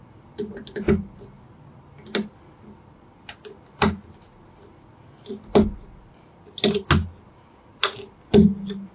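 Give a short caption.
Small plastic building bricks being pressed and snapped together by hand, giving sharp clicks at irregular intervals.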